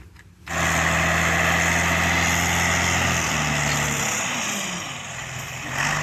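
Engine of a heavy off-road dump truck running steadily while the truck tips its raised bed to dump soil. The sound starts about half a second in, and the engine note shifts a couple of times.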